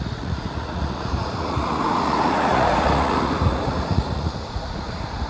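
A vehicle passing by: a rushing noise that swells to its loudest about halfway through and then fades away.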